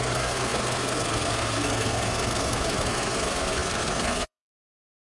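Toyota Camry four-cylinder engine idling steadily, heard from under the open hood. The sound cuts off abruptly about four and a half seconds in.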